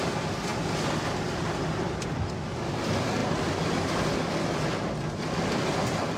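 Heavy rain hitting a car's windshield and roof, heard from inside the moving car together with tyres hissing on the wet road: a steady, dense hiss with a low hum underneath.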